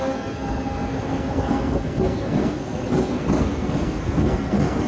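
Mumbai suburban local electric train running, heard from its open doorway: a whine dies away just after the start, then the wheels give an irregular clatter and knocking on the track.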